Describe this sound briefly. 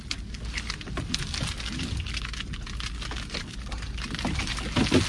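Seawater dripping and spattering off a freshly hauled crab pot, with many small clicks and rattles from the wire mesh and the crabs inside, over a steady low rumble.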